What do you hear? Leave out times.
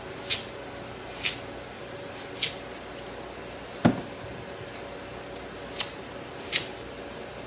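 Kitchen knife cutting raw sweet pumpkin into cubes on a metal tray.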